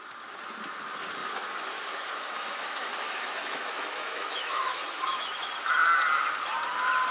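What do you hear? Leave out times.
OO gauge model train running on the layout's track, its wheels clicking over the rail joints along with the motor's hum.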